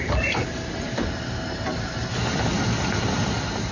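A few faint, scattered clicks and light knocks over low background noise.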